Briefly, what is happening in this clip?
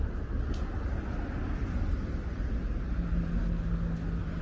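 Road traffic on a multi-lane city street: cars driving past with a steady rumble of engines and tyres, and an engine hum that rises and fades as single vehicles pass.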